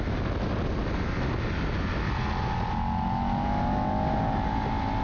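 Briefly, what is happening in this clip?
Aprilia RSV 1000 R Tuono's V-twin engine pulling hard on the move, its pitch rising and falling several times, over a heavy rush of wind and road noise.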